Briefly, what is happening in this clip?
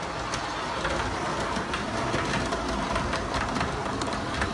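Model train rolling along sectional track, its wheels clicking irregularly over the rail joints.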